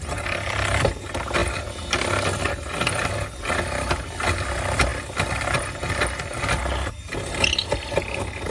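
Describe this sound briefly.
A power drill working the rough edge of a freshly cut vent hole through the boat's wooden side, grinding and rattling unevenly to tidy the hole.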